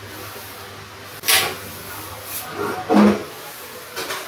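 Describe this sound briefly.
A hand pressing and rubbing strips of masking tape flat against a painted wall: faint, scattered rubbing and tapping.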